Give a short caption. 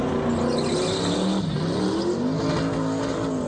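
A car's engine held at high revs during a burnout, its pitch rising and falling as the throttle is worked while the rear tyres spin.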